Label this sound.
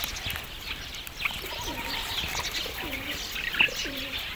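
pigeon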